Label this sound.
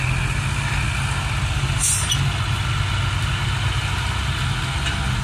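dump truck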